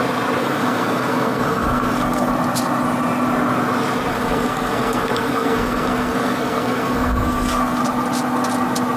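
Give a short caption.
Metal tongs clattering and aluminium foil crinkling as smoked ribs are lifted out of a foil pan, over the steady hum of a Traeger pellet grill's fan.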